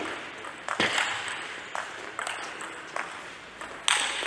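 Table tennis ball being hit back and forth in a rally: a series of sharp clicks of the ball on rubber-faced bats and bouncing on the table, spaced unevenly about half a second to a second apart.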